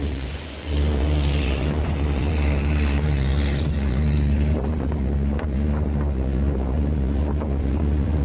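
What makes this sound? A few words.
boat engine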